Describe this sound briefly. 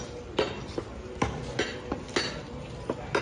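Heavy butcher's knife chopping into a beef carcass.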